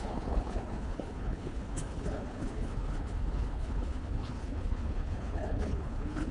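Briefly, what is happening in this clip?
Outdoor city ambience: a steady low rumble.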